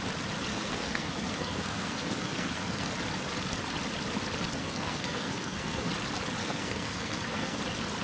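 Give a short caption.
Mountain waterfall pouring down a rock face: a steady, unbroken rush of falling water.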